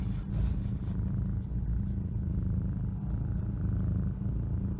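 Cat purring steadily in a continuous low rumble, from a mother cat nursing her week-old kittens.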